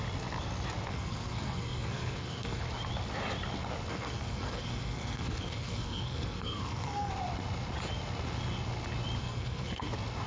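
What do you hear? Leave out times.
Hoofbeats of a ridden horse walking on a soft dirt arena, over a steady hiss.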